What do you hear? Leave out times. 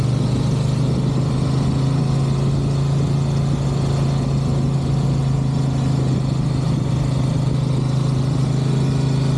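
Honda CB500X parallel-twin motorcycle engine running steadily at cruising revs.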